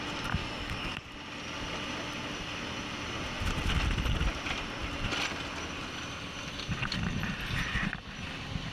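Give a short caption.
Heavy low drone of a Sterling plow truck's diesel engine heard from inside the cab.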